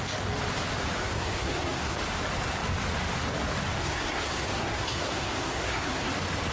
Soundscapes > Urban
Sounds from outside and inside my room (recorded on an iphone 11)
Sounds from my room. The window was open and I Was watching a video on my pc. After a while I close the window and the soundscape changes